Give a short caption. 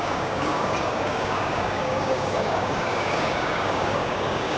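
Busy shop ambience: indistinct background chatter over a steady rumbling hum, with a few short clicks and knocks.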